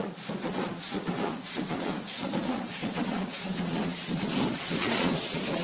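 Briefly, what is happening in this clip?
DR class 50 steam locomotive 50 3648 working hard under load, its exhaust beats coming in a fast regular chuff with an uneven, limping rhythm caused by a damaged valve.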